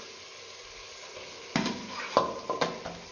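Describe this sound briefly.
Food frying and sizzling in a pot while a utensil stirs and scrapes against it in irregular clattering strokes.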